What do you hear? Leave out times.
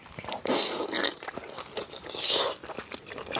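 Close-miked eating of Chinese dumplings dipped in chilli sauce: biting and wet chewing, full of small mouth clicks, with several louder noisy bursts spread through.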